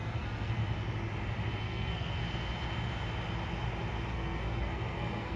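Boeing 747-400's four General Electric CF6 turbofans at taxi power as the jet rolls past: a steady low rumble with a faint high whine over it.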